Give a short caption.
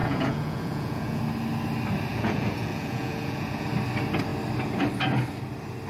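Hitachi amphibious excavator's diesel engine running steadily under load.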